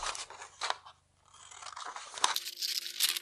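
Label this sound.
scissors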